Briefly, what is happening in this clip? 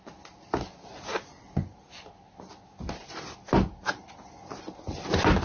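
Cardboard box being handled and turned over in the hands: a few scattered soft knocks and scrapes.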